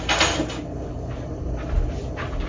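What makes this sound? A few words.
handling noise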